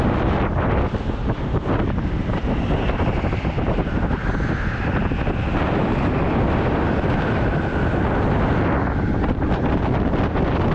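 Go-kart running at speed around a track, heard through heavy wind buffeting on a helmet-mounted camera's microphone.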